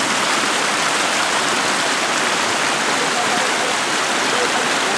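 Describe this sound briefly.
Creek water running over rocks in small rapids: a steady, even rush that does not change.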